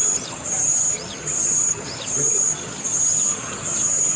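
An insect's shrill, high buzz in regular pulses, each about half a second long, repeating a little more than once a second, with short high chirping calls scattered over it.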